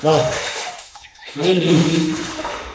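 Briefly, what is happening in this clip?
River water sloshing and splashing around people wading chest-deep.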